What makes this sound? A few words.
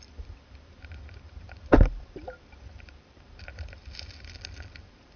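water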